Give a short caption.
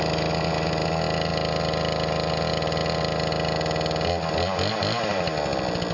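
Chainsaw pull-started: a few short pulls on the starter cord.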